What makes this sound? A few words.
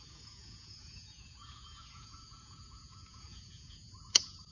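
insects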